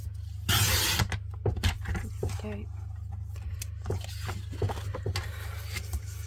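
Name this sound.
paper trimmer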